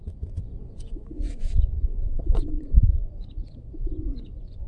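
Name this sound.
dove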